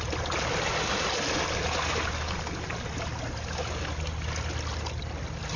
Waves, Korcula Island, Croatia, 2007-08-13
Waves washing on the shore in Korcula island, Croatia, near the port.
13 August 2007